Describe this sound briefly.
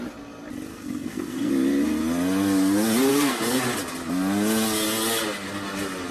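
Sherco enduro dirt bike engine under hard riding, revving up and down over and over as the throttle opens and shuts, with brief drops where it comes off the gas.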